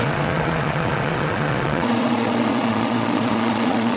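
Combination microwave-convection oven running on convection bake at 200 °C: a steady fan-and-motor hum, whose low tone shifts higher about two seconds in.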